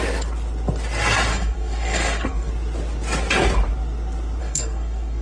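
Blacksmith's tongs and steel stock shifted and scraped on the anvil face: four short rubbing scrapes and two light clicks, over a steady low hum.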